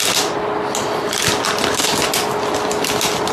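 Scattered light clicks and faint rustling from jewelry in plastic packets being handled, over a faint steady hum.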